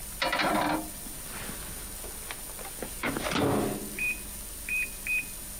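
A Sharp microwave oven being loaded and set: a dish clatters inside about half a second in, the door shuts with a double clunk about three seconds in, then the touch keypad gives three short high beeps as buttons are pressed to set the cooking.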